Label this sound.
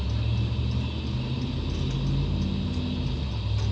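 hand tools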